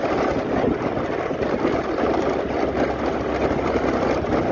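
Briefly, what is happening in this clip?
Motor scooter being ridden: steady engine, wind and road noise.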